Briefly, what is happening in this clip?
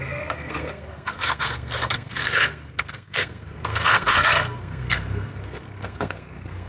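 A steel plastering trowel scraping and smoothing wet cement render on a brick wall, in a series of short, irregular strokes.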